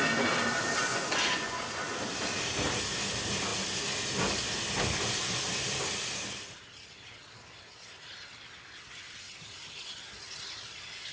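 Orenstein & Koppel 0-4-0 steam locomotive working a train: close-up rolling and chuffing noise with steam hiss. About two-thirds of the way through it drops suddenly to a much fainter, distant sound of the loco.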